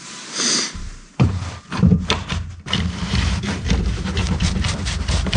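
A plastic glue bottle squeezed along a wooden strip, sputtering air and glue, among light clicks and knocks of thin wooden canoe strips being handled.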